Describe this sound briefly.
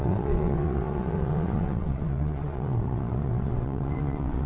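Maruti Suzuki Ignis engine and road noise heard from inside the cabin as the hatchback is driven hard in traffic.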